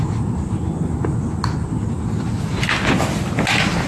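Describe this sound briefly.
Handling noises close by.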